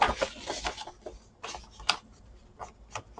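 Paper rustling and shifting, with short scuffing strokes of a foam ink blending tool rubbed along the paper edges to ink them. The strokes come irregularly, several times, the loudest about half a second in.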